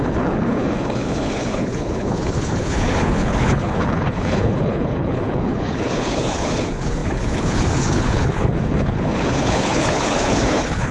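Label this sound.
wind noise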